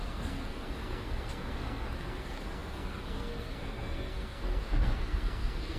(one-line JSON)
{"title": "cologne, mittelstrasse, mittags", "date": "2008-06-04 12:22:00", "description": "soundmap: köln/ nrw\nmittelstrasse, mittags, schritte, verkehr, am ende die glocken der apostelnkirche\nproject: social ambiences/ listen to the people - in & outdoor nearfield recordings", "latitude": "50.94", "longitude": "6.94", "altitude": "58", "timezone": "Europe/Berlin"}